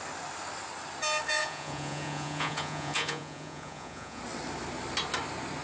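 Concrete slipform paver running with a steady hum that picks up about two seconds in. Two short horn toots come about a second in, and a few sharp metallic clanks follow.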